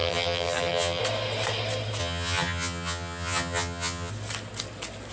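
A deck of tarot cards being shuffled by hand, a run of quick, irregular snaps and taps of the cards, to draw the next card.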